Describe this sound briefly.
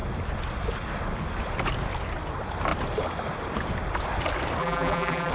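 Wind buffeting the microphone, with water splashing and lapping irregularly around a sea kayak underway in a moderate breeze.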